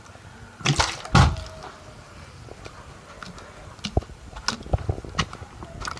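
Partly filled plastic water bottle flipped and landing on carpet: a double thud about a second in, the second hit the louder. After it come small clicks and crinkles of the plastic bottle being picked up and handled.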